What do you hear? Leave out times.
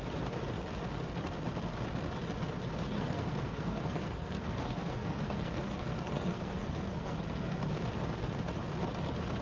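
Heavy rain pouring steadily onto wet pavement, a dense, even hiss that stays level throughout.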